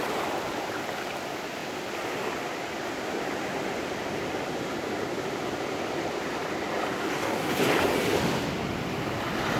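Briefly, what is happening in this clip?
Small waves breaking and washing up a sandy beach, the surf rising and falling with each wave.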